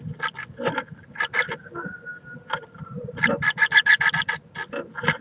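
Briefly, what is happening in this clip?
Great tit scratching and shuffling in the moss of its nest box as it turns in the nest cup.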